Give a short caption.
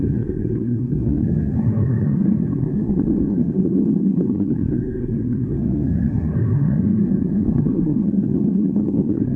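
Experimental tape-loop sound-poetry piece of whistles and voice in a reverberation chamber, layered on a repeating loop. A dense, low rumbling wash runs throughout.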